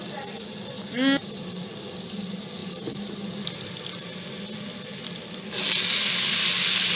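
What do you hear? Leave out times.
Food sizzling in oil in a pot as it is stirred.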